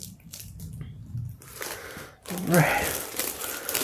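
Mostly quiet at first, then about two and a half seconds in, a packaged sandwich's plastic wrapping crinkles as it is handled, with a brief vocal sound as it starts.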